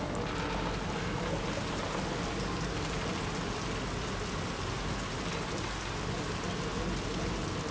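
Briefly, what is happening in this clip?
Steady hiss of noise like rain.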